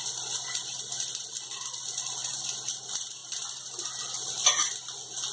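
Semolina (suji) batter sizzling in a thin layer of oil in a nonstick frying pan: a steady hiss with fine crackling.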